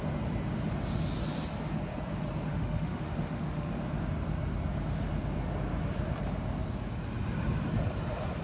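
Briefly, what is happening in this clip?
New Intercity Fleet D-set double-deck electric train running steadily as it pulls out and draws away.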